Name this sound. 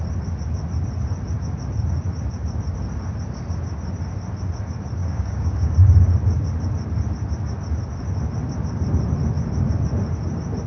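thunder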